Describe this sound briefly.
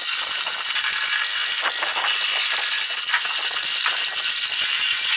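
Turning tool cutting a spinning cedar log blank on a wood lathe, roughing it round: a loud, steady hiss of the cut.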